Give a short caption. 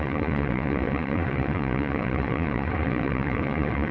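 City bus engine heard from inside the cabin.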